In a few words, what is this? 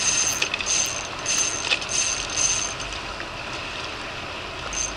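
fishing reel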